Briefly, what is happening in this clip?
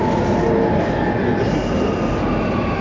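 Singapore MRT electric train heard from inside the car, running on the rails with a steady rumble. Several thin motor whines glide slowly down in pitch as the train brakes into a station.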